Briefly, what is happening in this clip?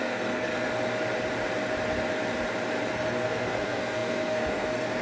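Diablo Model 31 disk drive running with its cover off: a steady whir of the spinning disk cartridge and its cooling air, with a faint steady hum, while the drive loads the pack before the heads come down.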